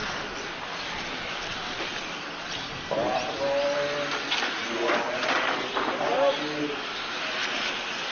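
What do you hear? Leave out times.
Several 1/10-scale electric RC touring cars lapping the track, their motors making a high whine that rises and falls as they speed up and slow through the corners.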